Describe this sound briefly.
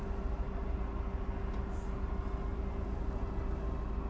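Car engine running steadily: a low rumble with a constant hum.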